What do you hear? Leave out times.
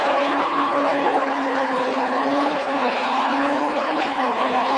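Race car engines revving hard through a cone slalom, the pitch climbing and falling with gear changes and lifts off the throttle.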